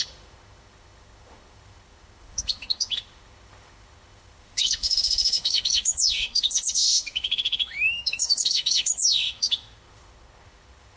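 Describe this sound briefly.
European goldfinch singing: five bursts of rapid, high twittering and trills.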